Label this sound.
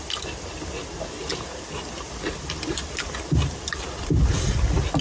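utensils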